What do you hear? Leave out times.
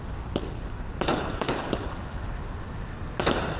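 A consumer fireworks cake firing.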